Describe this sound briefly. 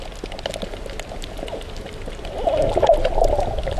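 Underwater water noise picked up through a GoPro housing while a diver swims.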